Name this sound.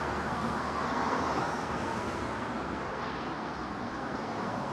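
traffic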